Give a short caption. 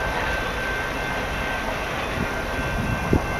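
Tail end of a long freight train's autorack cars rolling away on the rails, the wheel noise fading gradually.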